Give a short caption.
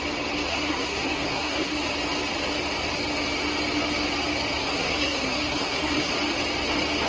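Workshop machinery running steadily.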